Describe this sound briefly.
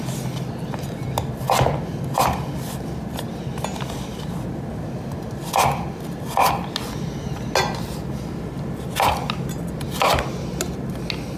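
Chef's knife cutting carrot planks into strips on a wooden cutting board.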